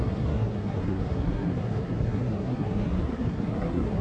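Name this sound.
ocean surf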